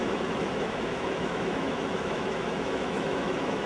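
Steady background noise of the recording, an even hiss and hum with no distinct sound, during a pause in speech.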